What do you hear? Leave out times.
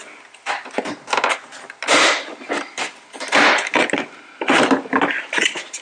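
Plastic clicks, snaps and scraping as a Toyota RAV4 door's window-switch panel is pried out of its clips with a plastic trim tool and the switch units are handled.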